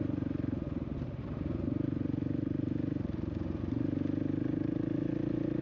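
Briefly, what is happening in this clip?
Dirt bike engine running steadily under way.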